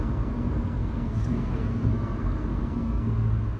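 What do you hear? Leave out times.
1966 Jeep Wagoneer on the move, heard from inside the cabin: a steady engine rumble under road and tyre noise.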